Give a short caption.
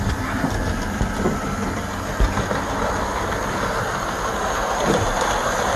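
Unpainted HO scale Alco RS-3 model diesel locomotive running on the layout track.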